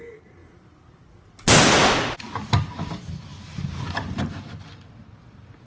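A single sudden loud bang, a violent hit, about one and a half seconds in, dying away over most of a second, followed by a scatter of smaller knocks and clatters.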